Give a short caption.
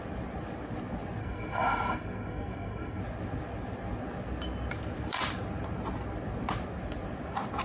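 Clay slabs and a modelling tool handled on a plastic tray.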